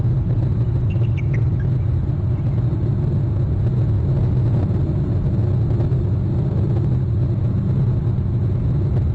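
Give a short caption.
Steady, loud low rumble of outdoor noise on the nest microphone.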